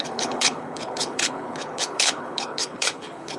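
Pieces of magazine paper being handled in gloved hands, making a string of short, crisp, irregular crackles and rustles.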